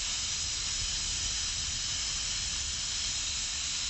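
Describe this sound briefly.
Steam hissing steadily from LNER A4 steam locomotive 4468 Mallard.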